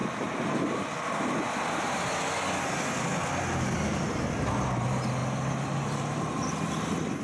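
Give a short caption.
Heavy diesel trucks passing one after another.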